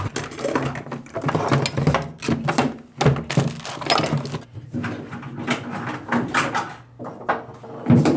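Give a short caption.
Rummaging at a bathroom medicine cabinet: irregular knocks, clicks and clatter from the mirrored cabinet door and the things inside it.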